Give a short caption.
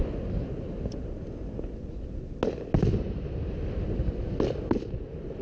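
Aerial firework shells bursting: about fifteen sharp booms at irregular intervals, several coming in quick pairs, over a steady low rumble.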